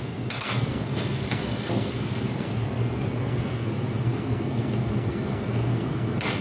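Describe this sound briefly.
Steady kitchen noise.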